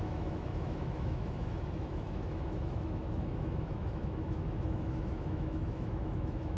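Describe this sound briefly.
Road noise inside a car's cabin at highway speed: a steady low rumble of tyres on pavement and wind, with a faint steady hum.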